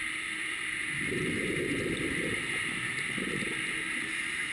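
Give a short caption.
Scuba diver breathing underwater through a regulator.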